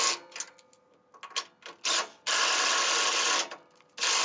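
Small impact wrench running in four bursts, the longest about a second, snugging bolts up into a steel step bracket before they are torqued.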